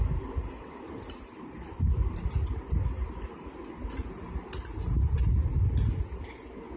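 A clothes iron being pushed and knocked about over a shirt, giving scattered light clicks and taps over a low, uneven rumble.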